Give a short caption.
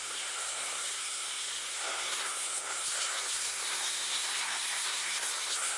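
Small airbrush spraying touch-up paint.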